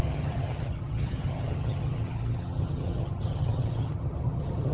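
Battery-powered backpack sprayer running, its pump humming steadily while sealer sprays from the wand with a steady hiss.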